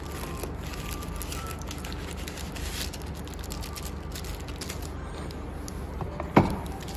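Plastic bubble wrap rustling and crinkling in the hands as a phone screen is slid into it, over a steady low hum. A single sharp knock about six and a half seconds in.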